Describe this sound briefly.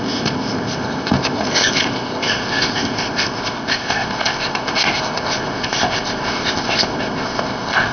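Scattered clicks, taps and light knocks as an opened bench power supply's metal chassis and its wiring are handled and turned over by hand, with a few sharper knocks among them.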